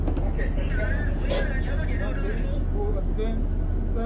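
Loud, steady rumble and rushing noise of a ship's engines and propeller wash churning the harbour water during unberthing, with wind on the microphone out on deck.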